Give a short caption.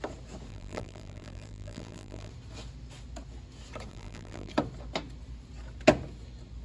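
Irregular clicks and knocks of hand work: an upper radiator brace being fitted and knocked into place on a car's radiator support.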